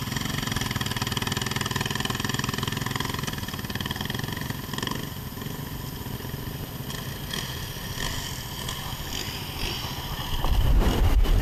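Quad bike (ATV) engine running steadily as it tows another quad away, fading slightly as it moves off. A loud low rumble on the microphone near the end.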